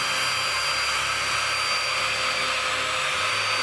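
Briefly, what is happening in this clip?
Mini cordless handheld vacuum cleaner running steadily with a high motor whine while sucking up loose tea leaves.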